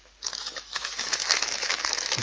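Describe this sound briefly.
Plastic crisp packet crinkling as it is handled, in two bouts.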